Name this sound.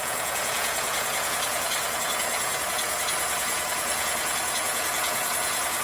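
model steam engine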